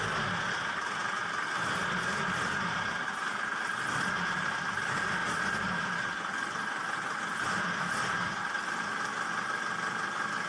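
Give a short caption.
Toyota BJ40 diesel engine, swapped into an FJ40 Land Cruiser, idling steadily.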